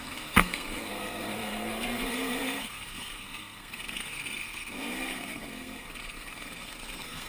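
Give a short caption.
Dirt bike engine revving up and down as it is ridden over a rough trail.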